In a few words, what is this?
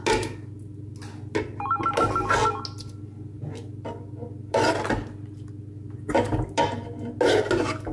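telephone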